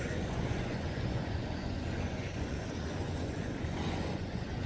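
Union Pacific double-stack freight train rolling past: a steady low rumble of steel wheels on the rails.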